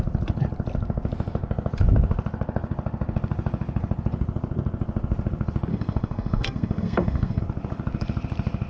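A boat engine running steadily with a rapid, even pulsing throb. A louder thump comes about one and a half seconds in, and two sharp clicks sound about six and a half seconds in.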